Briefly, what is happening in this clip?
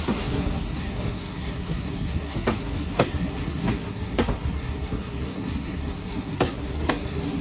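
Mk1 passenger coaches rolling past close by: a steady rumble of wheels on rail with repeated sharp clicks as the wheels cross the rail joints.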